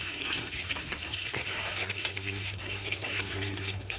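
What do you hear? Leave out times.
Engine coolant draining from a 1997 Dodge Ram's cooling system in a steady stream, filling a bucket.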